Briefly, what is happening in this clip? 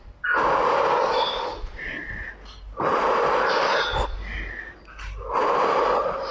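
A woman's heavy, audible breathing from exertion during lunges.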